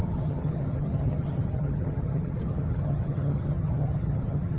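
Steady low hum of the moored coastal ship MS Vesterålen's engines running at the quay, with wind buffeting the microphone. A couple of brief high hisses come through in the middle.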